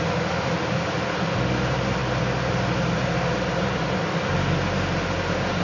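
Steady machine hum with an airy hiss, unchanging throughout.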